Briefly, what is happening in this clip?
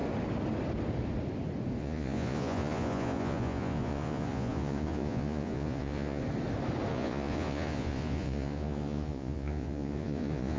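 Small waves breaking and washing up a sandy beach: a continuous surf wash that swells into a louder hiss a few times as waves break and run up the shore.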